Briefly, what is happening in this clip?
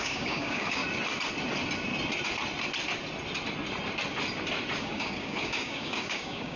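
Passenger train coaches rolling past, their wheels clicking over the rail joints in irregular clusters over a steady rumble.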